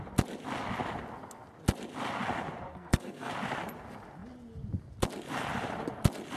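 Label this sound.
rifle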